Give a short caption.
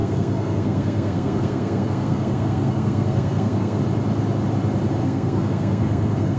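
Mercedes-Benz OM457hLA inline-six turbodiesel of a Mercedes-Benz O345 Conecto G articulated bus idling steadily while the bus stands still.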